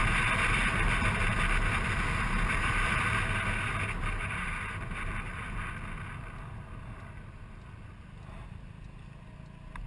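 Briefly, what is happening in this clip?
Riding noise on a moving scooter: wind rushing over the camera together with the engine running.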